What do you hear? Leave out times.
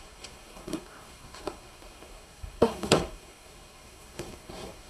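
Small cardboard box scraping, rustling and knocking across a carpet as a young Jack Russell puppy shoves it with its head, mixed with the patter of its paws. There are many short scrapes and clicks.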